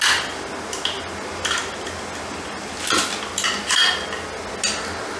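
Light, scattered plastic clicks and taps as a battery is fitted into a small handheld remote control.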